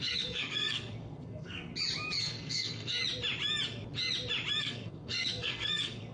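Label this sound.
great kiskadee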